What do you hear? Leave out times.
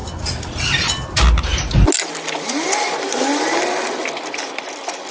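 A gloved hand squeezing and kneading soft cookie dough studded with chocolate chips in a glass bowl.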